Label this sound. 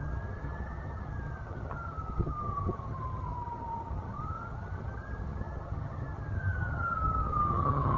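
siren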